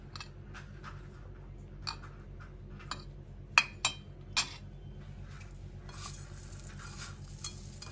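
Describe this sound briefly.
A steel spoon clinking and scraping on ceramic plates while chicken nuggets are coated in beaten egg.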